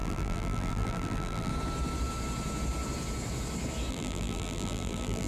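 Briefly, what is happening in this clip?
Vintage Bell 47 helicopter's piston engine and rotor running steadily, heard from inside the bubble cockpit.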